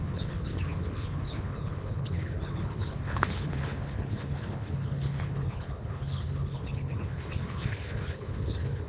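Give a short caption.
Farmyard chickens calling.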